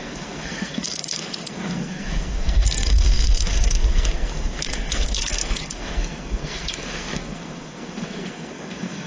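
Climbing hardware on a harness jingling and clinking in short clusters as the climber moves up granite, with scuffs against the rock. A low rumble, such as wind or a bump on the head-mounted microphone, comes about two and a half to three and a half seconds in, and the jingling fades near the end.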